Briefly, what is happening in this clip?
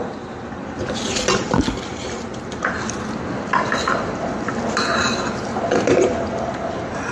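Irregular clinks and knocks of a dinner plate and cutlery during a meal of rice eaten by hand off the plate.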